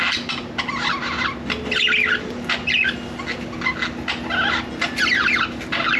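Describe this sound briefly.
Budgerigar chattering: a continuous run of short chirps and warbles, over a steady low hum.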